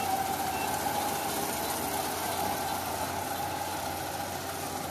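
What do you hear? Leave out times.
Kubota PRO 588i-G crawler combine harvester running steadily as it cuts ripe rice, its diesel engine and threshing machinery making a continuous drone.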